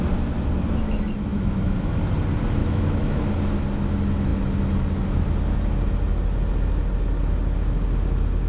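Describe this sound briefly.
Inside a 2004 Gillig Advantage transit bus under way.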